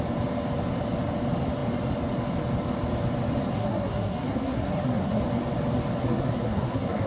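Electric air handler running in emergency heat: a steady rushing hum with a faint, constant tone that does not change.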